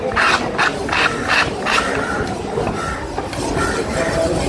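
Flat metal scraper dragged across a wet wooden chopping block in about five quick scraping strokes, stopping about two seconds in.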